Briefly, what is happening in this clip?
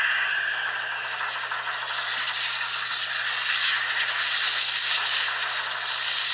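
Film soundtrack of an action scene played at maximum volume through the small built-in speaker of a fourth-generation iPod touch: a steady, noisy rush and crackle with almost no bass.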